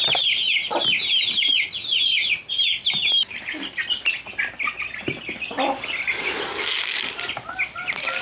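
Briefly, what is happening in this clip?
A flock of young chicks peeping rapidly and continuously, high-pitched and down-slurred.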